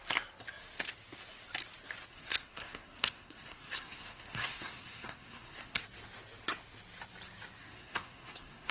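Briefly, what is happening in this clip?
Hands kneading dough in a large metal bowl: irregular short clicks and rustles.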